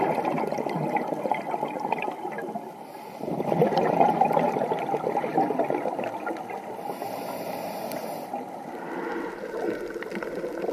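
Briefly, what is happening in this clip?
Scuba diver breathing through a regulator, heard underwater through the camera housing.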